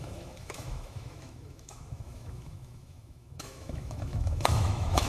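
Badminton rackets striking a shuttlecock as a doubles rally starts: a few sharp cracks about half a second apart near the end, with shoe and hall noise rising as play begins.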